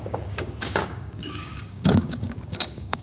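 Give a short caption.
Handling noise from a camera being moved and set in place: scattered clicks, knocks and rubbing on the microphone.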